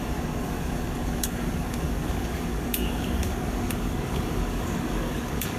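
Several sharp clicks as the rotary light-colour knob on a capsule pod's wall panel is turned, over a steady low hum.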